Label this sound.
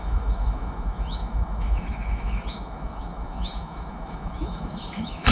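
air rifle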